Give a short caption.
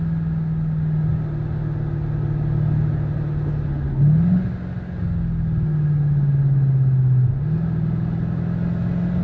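Corvette V8 engine heard from inside the cabin while driving on track and slowing from about 60 to 30 mph.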